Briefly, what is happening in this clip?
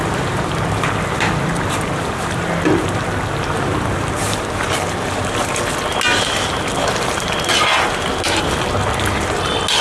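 Thick curry bubbling steadily in an iron kadai over a gas flame, a constant hiss.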